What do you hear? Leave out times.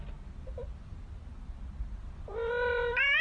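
Kitten making a few faint short mews.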